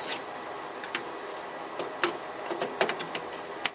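RAM sticks being pressed into a server motherboard's memory slots, giving a series of short plastic clicks as the modules seat and the slot latches snap shut. The sharpest double click comes near the end.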